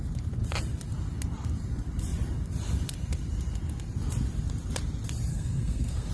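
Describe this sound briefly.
Wood fire crackling in a fire pit, a handful of sharp pops spaced irregularly, over a steady low rumble.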